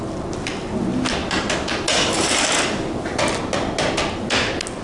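Silicone spatula tapping and pressing cracker dough on a Teflex-lined dehydrator tray: a run of irregular light taps and clicks, with a short scrape about two seconds in, just after the loudest tap.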